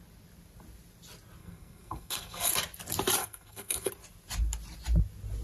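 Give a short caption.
Hands handling small objects at a workbench.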